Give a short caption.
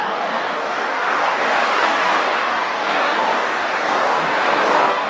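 Small Black Sea waves breaking and washing up a sandy beach.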